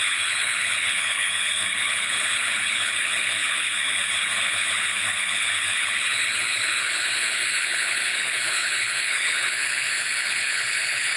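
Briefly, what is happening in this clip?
Quadcopter's electric motors and propellers buzzing loudly right next to the onboard GoPro as it lifts off and climbs.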